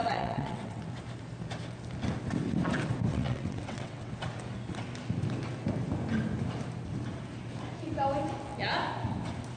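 Horse hoofbeats on the sand footing of an indoor arena as horses canter and jump, with a cluster of louder hoof thuds about two and a half seconds in.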